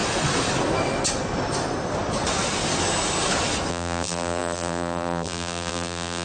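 Car assembly-line machinery running with a steady mechanical din, broken by three hissing spells of about a second each and a few sharp clicks.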